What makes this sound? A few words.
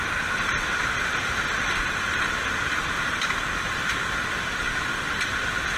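stream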